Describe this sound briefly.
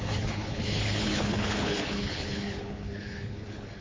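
Riding a high-speed chairlift: a low rumble with wind on the microphone.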